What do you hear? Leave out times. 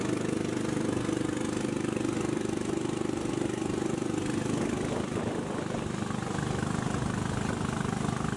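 Small boat's engine running steadily at an even speed.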